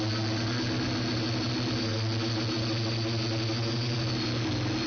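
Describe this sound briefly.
Steady hum of a multirotor drone's electric motors and propellers, an even, unchanging pitch with a thin high whine above it.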